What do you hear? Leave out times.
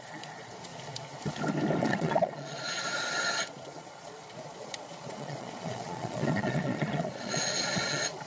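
Scuba diver breathing through a regulator underwater.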